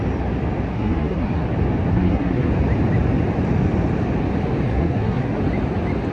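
Atlantic Ocean surf breaking and washing steadily on a flat beach, a continuous wash that swells a little about two and a half seconds in, with some wind on the microphone.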